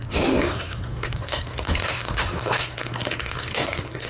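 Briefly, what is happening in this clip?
Wrapper of a trading-card pack crinkling and crackling in the hands as it is opened.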